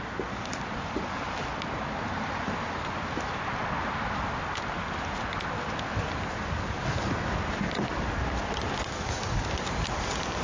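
Steady outdoor wind noise with a few faint knocks, such as shoes on the wooden pier railing.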